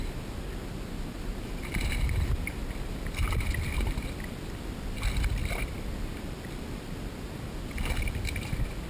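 A hooked largemouth bass splashing at the surface among lily pads: a few short splashes, muffled through a waterproof camera housing.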